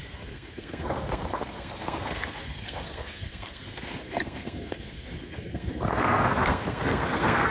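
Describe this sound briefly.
Wind buffeting a phone's microphone while snowboarding downhill, mixed with the hiss of the board sliding over snow.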